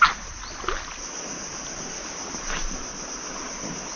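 Steady high-pitched insect drone over a low outdoor hiss, with a few faint knocks or splashes.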